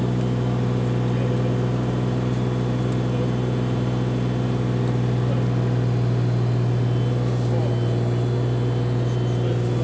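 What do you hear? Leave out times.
JCB mini excavator's diesel engine running steadily at constant speed.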